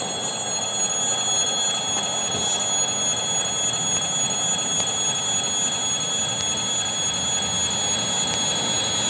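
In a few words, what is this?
train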